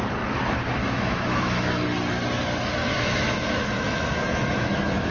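Road traffic: steady engine noise of passing motor vehicles, with one vehicle passing close about one and a half to three and a half seconds in, its engine note shifting as it goes by.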